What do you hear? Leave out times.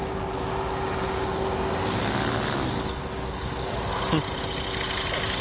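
Microlight aircraft propeller engines running, one after another.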